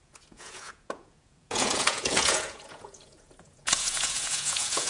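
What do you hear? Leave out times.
Small parts of a die-cast scale model car being handled and taken apart: scattered plastic clicks and knocks.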